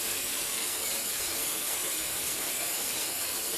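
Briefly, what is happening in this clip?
Homemade corn cracker built from a biscuit tin and driven by an electric motor, running steadily while it breaks up dried corn kernels: a continuous, high, hiss-like grinding noise.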